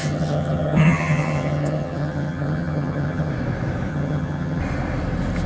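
Steady low rumble of passing road traffic that grows slowly louder as a vehicle approaches. A brief low hum about half a second in is the loudest sound.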